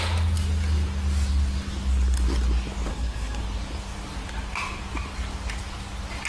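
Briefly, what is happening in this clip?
Scattered sharp clicks and knocks of the emergency lamp's plastic housing and parts being handled on a table.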